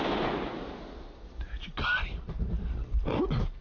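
The report of a scoped hunting rifle fired at a deer, its echo rolling away through the woods and fading over about a second. Knocks of handling follow, with two short exclaimed sounds from the shooter.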